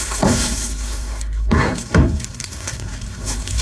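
Crinkly rustle of baking paper and freshly iron-fused plastic crisp packets being pressed and handled on a table, with three sharp taps: one about half a second in and two close together near the middle.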